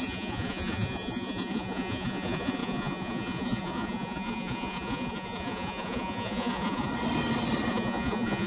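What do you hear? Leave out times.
BNSF intermodal train's double-stack container well cars rolling past at speed: a continuous heavy rumble and clatter of steel wheels on rail, with faint steady high-pitched tones over it.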